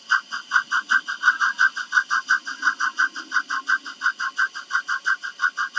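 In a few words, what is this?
model train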